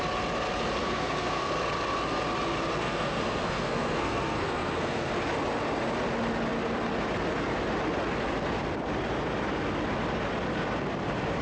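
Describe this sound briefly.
Parked diesel semi trucks idling: a steady engine drone with a faint steady whine over it, unchanging throughout.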